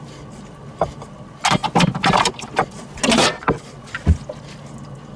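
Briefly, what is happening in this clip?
Metal spatula clinking and scraping on a stainless steel serving platter and china plates as melted-cheese burger patties are lifted onto their buns.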